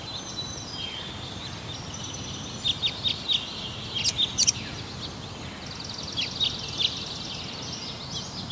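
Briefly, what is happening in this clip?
Wild birds chirping, many short high calls scattered over a faint outdoor background.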